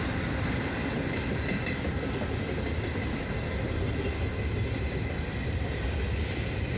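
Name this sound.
freight train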